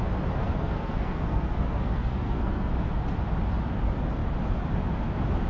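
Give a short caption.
Steady city traffic noise, a constant low rumble of cars and buses from the street and the elevated roadway overhead.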